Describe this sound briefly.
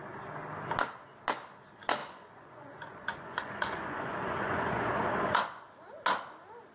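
About seven loud, sharp knocks at uneven gaps, with fainter ticks between them.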